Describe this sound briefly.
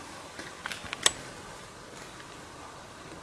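Footsteps on a rubble-strewn concrete floor: scattered small crunches and clicks over a faint steady hiss.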